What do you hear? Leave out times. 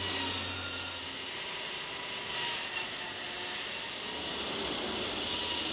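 Diesel engines of heavy construction machinery running.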